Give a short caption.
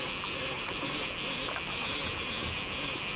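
Overhead conventional fishing reel being cranked steadily, its gears giving a steady high whirr with a few faint ticks, as line is wound in under load from deep water.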